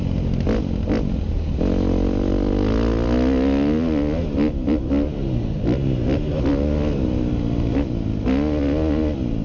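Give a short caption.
Dirt bike engine heard from on board, revving up and falling away again and again as the bike accelerates, shifts and rolls off over a dirt track, with occasional clattering knocks.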